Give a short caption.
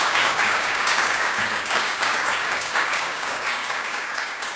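Audience applauding.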